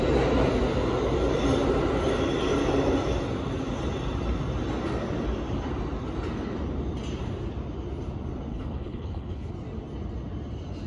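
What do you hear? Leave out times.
Kawasaki R211T subway train pulling out of the station and running past the platform, with an electric whine that rises in pitch as it gathers speed.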